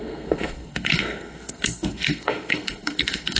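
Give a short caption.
Irregular small plastic clicks and taps as a USB plug is jabbed at the USB port of an electrical outlet and will not go in.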